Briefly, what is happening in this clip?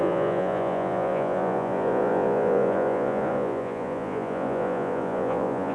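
A motor engine drones steadily.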